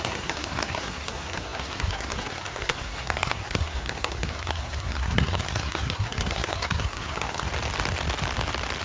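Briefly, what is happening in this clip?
Steady rain-like patter, dense with tiny drop crackles, over a constant low rumble.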